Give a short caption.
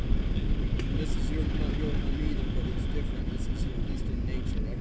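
Airflow buffeting the camera microphone of a paraglider in flight: steady, loud, low rumbling wind noise, with a few faint ticks.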